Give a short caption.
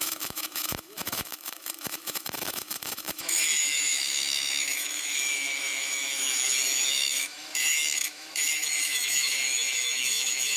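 Arc welding with a stick electrode on a steel beam, crackling with irregular sharp pops.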